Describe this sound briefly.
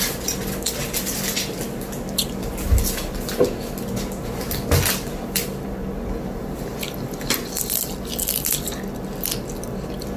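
A person biting and chewing an egg roll, with many small irregular mouth clicks and a few soft knocks.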